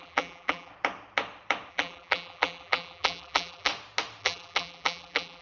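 Hammer tapping a wooden dowel peg into a drilled screw hole in a fiberglass boat transom, driving the plug home. Steady, even taps, about three a second.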